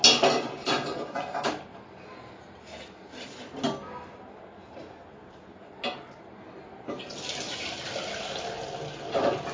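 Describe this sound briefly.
Aluminium cooking pots clanking and knocking as they are handled on a gas stove, with water running.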